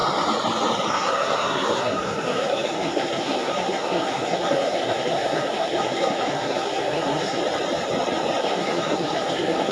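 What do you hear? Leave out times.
Steady rushing of water flowing into and through a shallow ditch.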